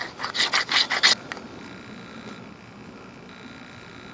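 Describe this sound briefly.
Deer leg bone being ground back and forth on an abrasive stone to flatten it into blank stock for points: fast, even rasping strokes.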